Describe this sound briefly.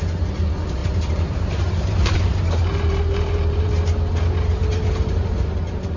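Scania OmniCity N230UD double-decker bus's diesel engine and drivetrain heard from inside the passenger saloon as the bus drives along: a steady low drone.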